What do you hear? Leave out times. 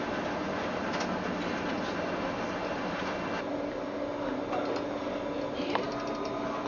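Steady hum and whir of office equipment such as computers and printers, with a constant low tone.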